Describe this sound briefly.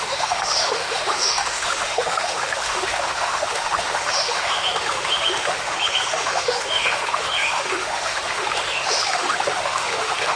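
Water trickling and splashing over pebbles and a flat stone spillway in a small landscape stream, a steady babble. Short high chirps come and go over it.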